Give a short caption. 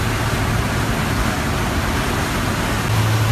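Car ferry's engines humming steadily under a constant rush of propeller wash churning the water astern.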